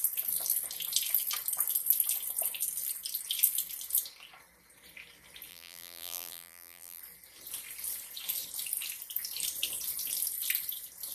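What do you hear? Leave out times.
Kitchen faucet running into a sink while hands are rubbed and rinsed under the stream, the splashing changing as the hands move in and out of the water.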